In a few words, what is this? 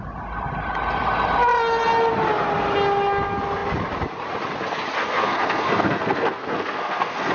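train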